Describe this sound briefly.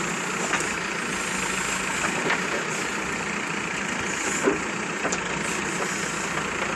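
Diesel engine of a Manitou TLB 844S backhoe loader running steadily while the backhoe arm digs, with occasional sharp knocks from the arm and bucket working.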